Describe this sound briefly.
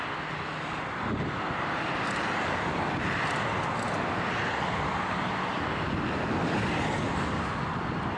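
Jet aircraft engines running steadily, a broad rushing noise with faint steady whining tones, from an Airbus A340-300's CFM56 turbofans during pushback behind a tow tractor.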